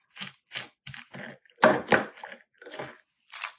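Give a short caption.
A metal spoon repeatedly tapping the back of a halved pomegranate to knock the seeds into a glass dish, giving many sharp irregular taps.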